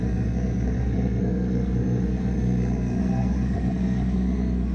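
Car engine idling steadily at low revs.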